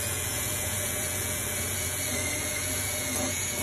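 Cordless drill running steadily, drilling out a tail-light mounting rivet with a 1/8-inch bit.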